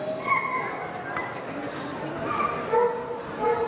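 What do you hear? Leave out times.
Dogs barking repeatedly, with people talking in the background.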